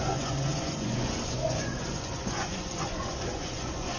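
Wooden spatula stirring a thick, creamy chicken filling in a metal pan: faint scraping and soft knocks.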